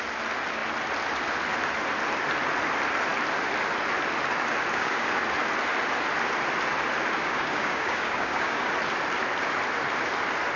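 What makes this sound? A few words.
audience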